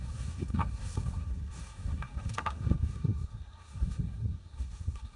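A Chevy Blazer dragged through tall grass and brush on a tow strap: a low rumble with many sharp crackles and snaps of breaking vegetation.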